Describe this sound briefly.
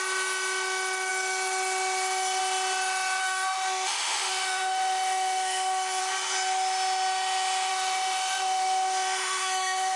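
Compact hand-held router running with a steady high whine while its bit cuts along the edge of a pine beam.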